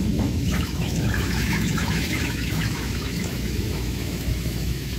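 Water splashing and trickling as the rinse water from washed glutinous rice is poured out of a metal pot onto concrete, with faint light ticks and drips.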